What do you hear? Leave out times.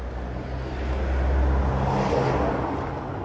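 A motor vehicle driving past.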